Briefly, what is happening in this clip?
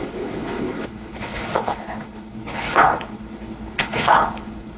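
A lid set onto an enamelled cast-iron pot with a short clunk.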